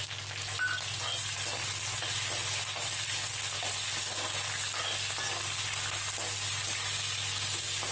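Sliced shallots and onion frying in hot oil in a metal kadai, sizzling steadily, while a slotted metal spatula scrapes and taps against the pan as it stirs them.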